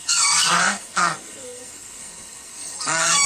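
Domestic geese honking: a harsh call about half a second in, a short one just after a second, and a longer call near the end.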